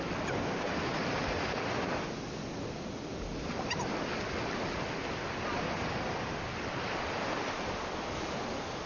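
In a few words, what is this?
ocean waves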